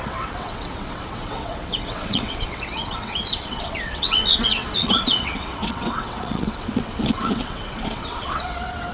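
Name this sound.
songbird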